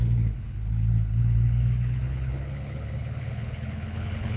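A classic car's engine running slowly with a deep exhaust rumble. It eases off briefly about half a second in, then picks up again.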